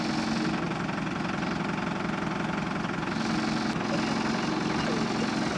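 Ford truck's engine running steadily at low revs, its firing pulses even throughout.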